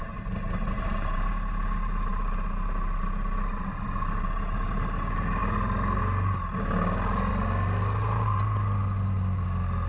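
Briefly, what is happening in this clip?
S&S V-twin engine of a 2003 Big Dog Bulldog chopper running under way, heard from the rider's seat, with many short crackles over the first two-thirds.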